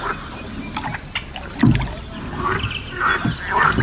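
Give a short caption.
Water splashing and swishing in short irregular bursts as a wooden boat is moved across still water.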